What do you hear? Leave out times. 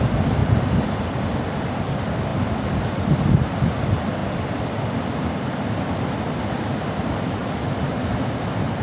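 Whitewater rapids of a small river rushing over and between boulders: a steady, even rush of water.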